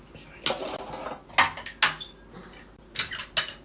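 A knife cutting a lemon on a wooden cutting board, then a plastic hand-held lemon squeezer being handled: about five short knocks and clatters spread across a few seconds.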